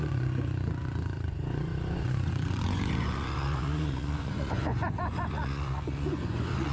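Small single-cylinder Honda pit bike engines: one running steadily close by, with another bike's engine revving up and down as it is spun in doughnuts.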